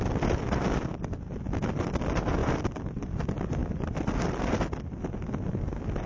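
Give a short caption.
Freefall wind blasting over a head-mounted camera's microphone: loud and steady, heavy in the low end.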